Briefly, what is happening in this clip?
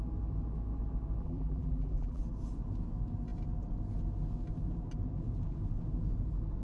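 Car driving along a winding road, heard from inside the cabin: a steady low rumble of engine and tyres.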